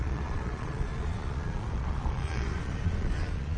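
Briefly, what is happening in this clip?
Steady rumbling outdoor background noise, heaviest in the low end.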